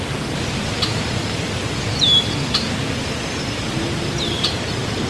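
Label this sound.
small engine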